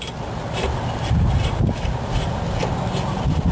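Light metallic clicks and scraping as a rear disc-brake caliper bolt is fitted and started by hand, with a few dull thumps around the middle and near the end.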